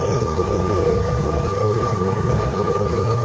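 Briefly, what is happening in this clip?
Steady cabin noise inside a regional jet taxiing on the ground: a low rumble and airy hiss with two steady whining tones, one mid-pitched and one higher.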